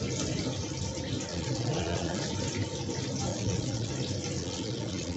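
Chicken curry simmering in an iron kadai on a gas stove, a steady bubbling sizzle.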